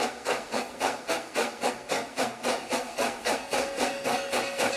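Steam locomotive exhaust chuffing in a steady rhythm of about four chuffs a second, then the steam whistle starts blowing a sustained chord shortly before the end.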